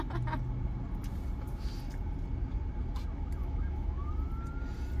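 A siren starts to wail about four seconds in, a single tone rising in pitch, over a steady low rumble heard from inside a car's cabin.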